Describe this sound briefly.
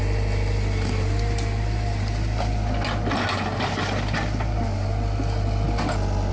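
Komatsu PC75 hydraulic excavator clearing brush: its diesel engine runs steadily under load, and the hydraulic whine rises and falls as the arm works. Over this, branches and saplings crush and snap.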